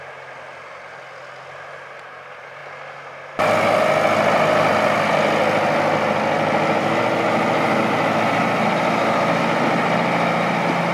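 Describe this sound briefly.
Valtra A124 forestry tractor's diesel engine running as it hauls a loaded log trailer.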